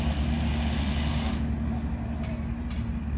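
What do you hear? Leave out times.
Garbage truck's diesel engine running steadily.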